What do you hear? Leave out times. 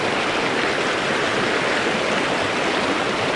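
Shallow mountain creek running over cobbles and small riffles: a steady rushing of water.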